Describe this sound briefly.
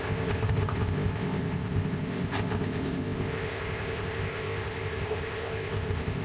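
Quad ATV engine running at low trail speed, its revs rising and falling briefly a few times, with a steady whine throughout.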